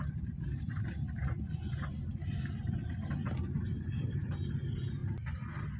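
Steady low engine and road rumble of a moving car, heard from inside the cabin.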